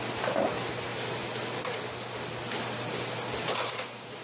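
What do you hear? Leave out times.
HaoHann HAF-2M snap button fastening machine setting spring snap buttons.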